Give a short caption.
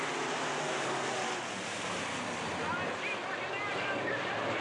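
A field of IMCA Modified dirt-track race cars running laps together, their engines rising and falling in pitch through the turns.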